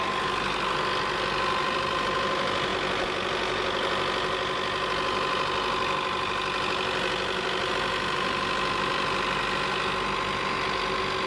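Belarus 510 tractor's four-cylinder diesel engine running steadily under load while it drives a wheat thresher, mixed with the thresher's running and a steady high whine.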